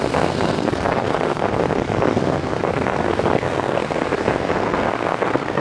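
Wind buffeting the microphone of a camera on a moving bicycle, a loud, steady rushing with constant fluttering.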